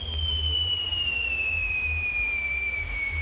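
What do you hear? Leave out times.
Fireworks tower (castillo) burning.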